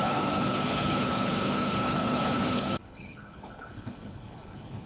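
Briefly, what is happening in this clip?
Sydney Trains Waratah (A set) electric train running past a station platform: loud, sustained wheel-on-rail noise with a whine from the traction motors, clicks of the wheels over rail joints and some wheel squeal.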